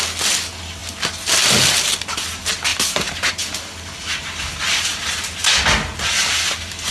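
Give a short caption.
A camera being set down on a floor, with a few sharp handling knocks.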